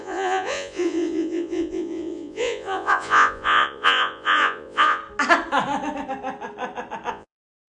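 A woman laughing loudly at length in a string of short, high bursts. The laughter cuts off abruptly near the end, leaving dead silence.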